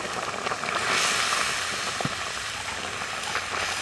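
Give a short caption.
Chicken curry bubbling steadily in a steel wok.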